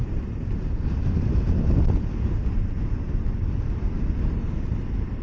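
Kawasaki Versys 650 parallel-twin engine running at low riding speed, with wind buffeting the camera microphone, swelling briefly about one and a half seconds in.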